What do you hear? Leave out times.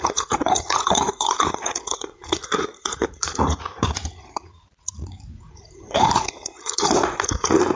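Close-miked chewing and biting of edible clay halva coated in kaolin cream: wet, crackly crunching and smacking.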